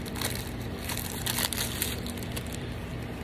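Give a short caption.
Clear plastic wrapping crinkling and crackling as it is handled and pulled off a small case.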